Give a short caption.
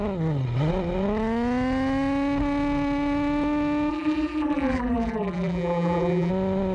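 Small nitro glow engine of a 1:10 Redcat Tornado II R/C buggy, heard close up from a camera mounted on the car, revving high and dropping back again and again as it is driven.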